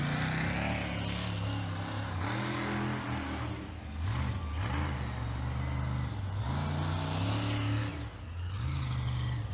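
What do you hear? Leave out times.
Monster truck engine revving hard, over and over, its pitch climbing and dropping as the truck charges across the dirt and jumps.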